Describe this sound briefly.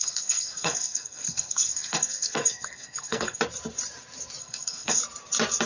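Paper rustling and rubbing under a clear acrylic roller as it is pressed over a sheet of paper on polymer clay to burnish it flat, with irregular light clicks and knocks of the roller and hands on the work surface.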